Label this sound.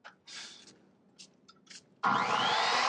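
circular saw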